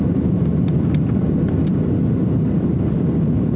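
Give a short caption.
Steady cabin noise of a Boeing 737-800 climbing after takeoff: its CFM56-7B jet engines and the airflow over the fuselage make a loud, even low rumble heard from inside the cabin.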